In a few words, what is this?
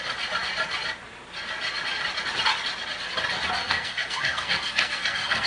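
whisk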